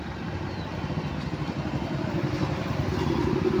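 Road traffic: a motor vehicle's engine, growing steadily louder as it approaches.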